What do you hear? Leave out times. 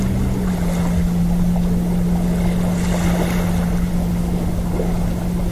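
Boat motor running steadily.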